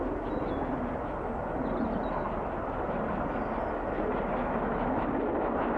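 Steam locomotive hauling a train in the distance, its exhaust a rushing sound that grows steadily louder as it approaches.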